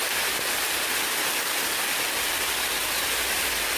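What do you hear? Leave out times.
Steady outdoor hiss.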